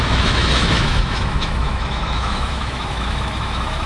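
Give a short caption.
Mack truck's diesel engine running at low revs.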